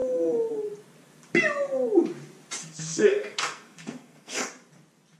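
A cat meowing twice, with a long slowly falling call and then a shorter call that drops steeply in pitch. Several short noisy sounds follow.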